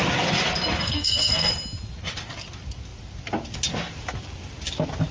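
Hard plastic scraping and creaking as a clipped-in plastic reservoir is forced loose, with a brief high ringing tone about half a second in and a few light knocks near the end.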